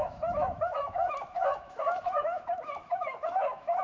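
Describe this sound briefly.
Pack of beagles baying in chorus as they run a rabbit's track.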